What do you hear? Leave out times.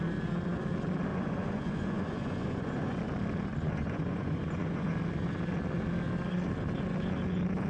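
Fiat Cinquecento rally car's engine running hard at high revs, heard from inside the cabin, its pitch held fairly steady.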